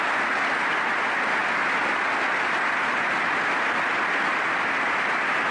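Steady applause from a large audience of U.S. Congress members, many people clapping at once in a dense, even patter.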